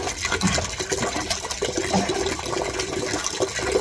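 Wet scrubbing and splashing as a soaked Rottweiler's coat is rubbed down by hand during a bath, a run of many short watery scrapes.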